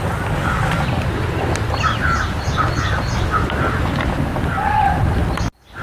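Outdoor ambience of birds calling, including a run of about five short, quick, repeated high chirps, over a low steady rumble with a few sharp clicks. The sound drops out for a moment near the end.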